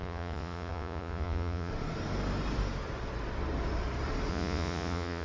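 Mahindra Thar 4x4 driving off-road: a steady engine and road rumble, heavy in the lows, with one sharp knock near the end.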